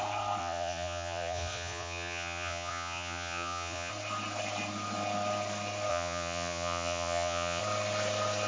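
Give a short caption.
Motorized backpack mist-blower sprayer running steadily at high speed: its small two-stroke engine and fan make a steady drone while it blows spray mist through the nozzle. It grows gradually louder.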